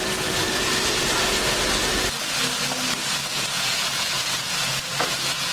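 Mixed vegetables sizzling and simmering in oil and water in a nonstick pan, stirred with a wooden spatula. A glass lid is set down on the pan with a short click about four and a half seconds in.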